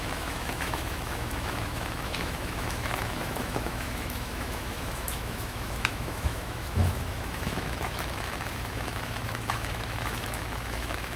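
Steady rain falling, with scattered single drops ticking close by and two brief knocks about six seconds in.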